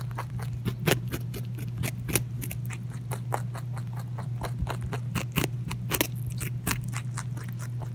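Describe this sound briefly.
A rabbit crunching and chewing a raw carrot: rapid, irregular sharp crunches and clicks of its teeth on the hard carrot. A steady low hum runs underneath.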